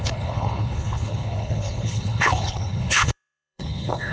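Birds chirping over a steady low rumble, with a sharp knock about two and a half seconds in and a louder one just before the sound cuts out completely for about half a second.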